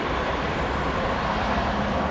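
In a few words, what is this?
background noise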